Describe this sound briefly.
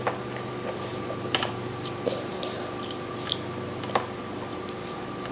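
A toddler chewing a mouthful of apple: a few scattered soft clicks and mouth smacks over a steady faint hum.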